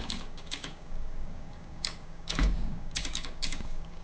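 A few separate keystrokes on a computer keyboard, typing a word into a text field, faint and spread out over the few seconds.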